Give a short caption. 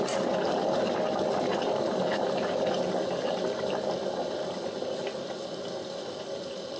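Water at a rolling boil in a Morphy Richards 43771 Accents Pyramid electric kettle with a 3 kW concealed element.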